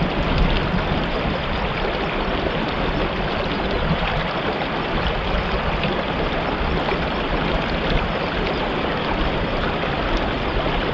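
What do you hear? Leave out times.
Flowing river water rushing steadily.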